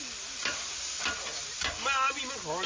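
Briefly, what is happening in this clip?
Egg-pancake wraps sizzling and hissing on a hot flat iron griddle in a cloud of steam, the hiss slowly dying down. Metal spatulas clack and scrape sharply against the griddle as they cut up the wraps.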